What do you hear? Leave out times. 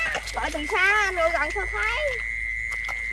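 Frogs calling in a flooded rice paddy at night: a dense, steady chorus with a high continuous drone and quick repeated calls.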